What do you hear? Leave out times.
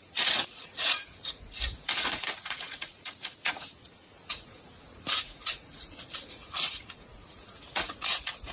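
Machete blade striking bamboo poles.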